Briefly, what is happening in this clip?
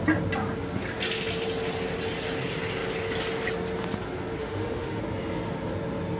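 Hand dryer of an M7 railcar restroom sink unit.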